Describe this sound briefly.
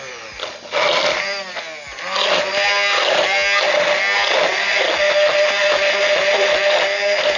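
Hand-held electric stick blender running in a tall beaker, pureeing a thick green mixture. It eases off briefly a few times as it is lifted and moved.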